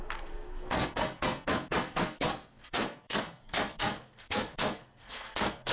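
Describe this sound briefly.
Rapid gunfire.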